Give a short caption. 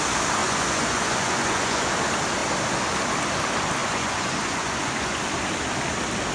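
River water rushing over rocks in small cascades, a steady rush.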